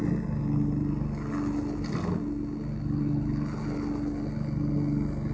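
Tabby cat purring steadily while having its chin scratched, the purr shifting with each breath in and out about every second and a half. A brief scratchy noise about two seconds in.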